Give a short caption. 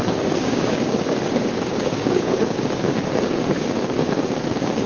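Steady rain on a car's windows and roof, heard from inside the car as an even, deep rushing hiss.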